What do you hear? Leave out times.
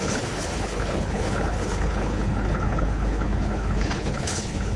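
A bus in motion, heard from inside the saloon: a steady low engine and road rumble with a faint whine, and scattered short rattles and clicks from the body.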